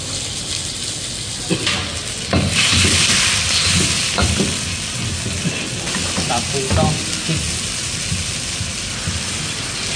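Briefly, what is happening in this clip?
Food sizzling in hot oil in a wok, with a metal ladle stirring and knocking against the wok and strainer.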